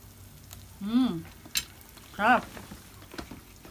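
A person chewing a mouthful of grilled pork barbecue, with wet mouth clicks and smacks, and a short appreciative hum about a second in.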